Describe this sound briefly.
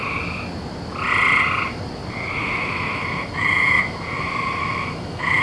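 A chorus of frogs croaking.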